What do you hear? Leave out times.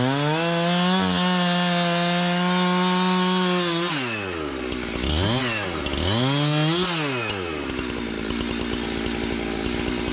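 Two-stroke Jonsered chainsaw cutting through a dead tree trunk.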